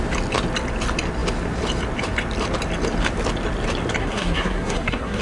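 Close-miked chewing and slurping of chow mein noodles: a dense, steady run of small wet mouth clicks and smacks.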